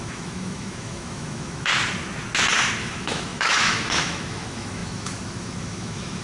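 About six short, sharp knocks in a quick cluster starting about two seconds in, the loudest near the middle, over a steady low outdoor background.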